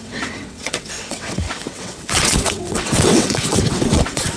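Fabric rustling and rubbing as a plush toy is pushed into a canvas backpack, with handling noise close to the microphone; it starts suddenly about two seconds in after a quiet stretch.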